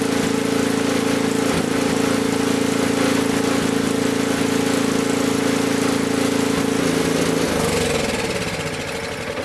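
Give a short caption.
Honda HS520 snowblower's single-cylinder four-stroke engine running steadily, back in running order after its gummed-up carburetor was cleaned with solvent.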